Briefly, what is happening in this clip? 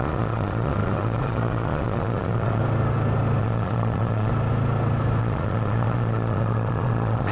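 Kawasaki Ninja 650R's parallel-twin engine running steadily while ridden on a gravel road.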